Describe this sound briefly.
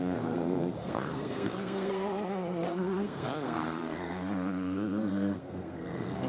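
Motocross dirt bike engines revving hard, pitch rising and falling again and again as the riders work the throttle and gears through the track. Two or more bikes are heard together at times.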